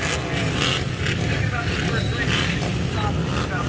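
Flat-track racing motorcycles running at the speedway, a steady low rumble with some engine pitch rising and falling, and voices over it.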